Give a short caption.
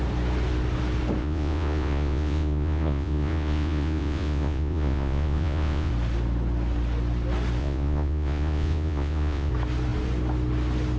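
A motorboat engine running steadily with a low, even hum, under wind buffeting the microphone and the rush of water around the hull.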